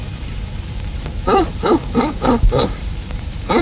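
A voice making a quick run of five short sounds, each dropping in pitch, starting about one and a half seconds in, then one more near the end; the first part is near silent.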